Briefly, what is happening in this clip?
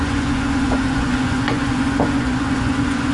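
Steady electric motor hum with a low drone, as of a kitchen exhaust fan, over a wok of vegetables cooking.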